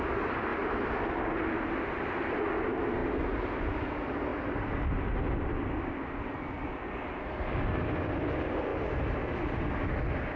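Steady jet aircraft noise at an airfield: a wavering drone with a low rumble underneath.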